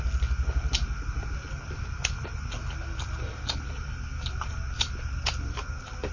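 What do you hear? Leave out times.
Close-up eating sounds of a person chewing rice and eromba eaten by hand.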